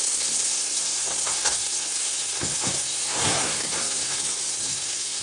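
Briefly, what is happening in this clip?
Chopped garlic and green pepper sizzling in hot oil in a wok as they are stirred, with occasional sharp clicks against the pan.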